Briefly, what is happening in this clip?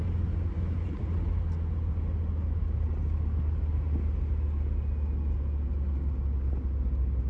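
Tofaş Doğan SLX with an aftermarket Varex exhaust, heard from inside the cabin while driving.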